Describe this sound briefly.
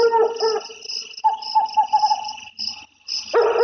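Owl calling over and over: clusters of several quick pitched notes.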